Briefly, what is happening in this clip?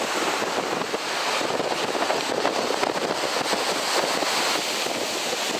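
Rough sea surf breaking and washing against a concrete tetrapod breakwater: a continuous, steady rush of noise without pauses.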